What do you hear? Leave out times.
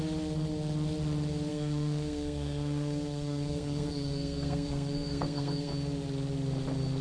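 The tricopter's three Emax XA2212 980 kV brushless motors and propellers drone steadily, recorded by the onboard camera's microphone.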